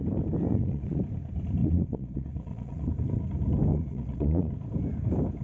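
Wind buffeting the microphone: a loud, uneven low rumble that rises and falls irregularly.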